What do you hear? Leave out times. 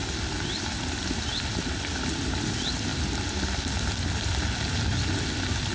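Green beans sizzling and frying in a pan over a wood fire, a steady hiss with a few small crackles.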